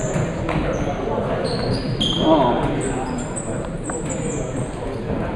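Indistinct voices of players and spectators in a gym, with many short sneaker squeaks on the hardwood court and a few thuds. One louder call rises above the chatter about two and a half seconds in.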